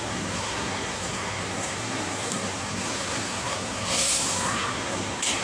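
Water from a polythene fish bag being tipped into an aquarium, over the steady hum of the tank's internal filter, with a short louder burst about four seconds in.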